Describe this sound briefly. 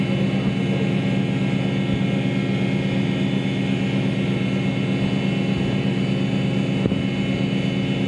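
A ship's engine running with a steady, unchanging drone made of several low held tones.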